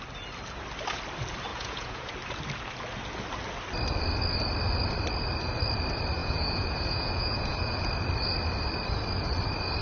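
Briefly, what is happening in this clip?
Water trickling and splashing.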